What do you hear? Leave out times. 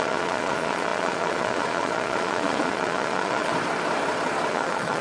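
A heavy diesel engine idling steadily.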